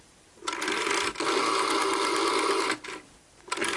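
Telephone ringing: a long buzzing ring of about two seconds, a short pause, then a second ring starting just before the end.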